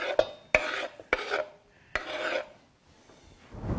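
Kitchen knife blade scraping chopped sprats off a wooden cutting board into a stainless steel bowl: four short scrapes in the first two and a half seconds, each starting with a sharp click.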